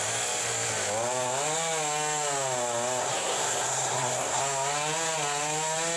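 Husqvarna 450 50cc two-stroke chainsaw at full throttle cutting through a thick log, the engine pitch rising and falling as the chain works through the wood.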